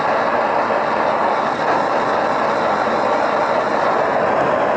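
Hose-fed propane torch burning with a steady hiss as its flame plays over a green bamboo stalk to heat-treat it.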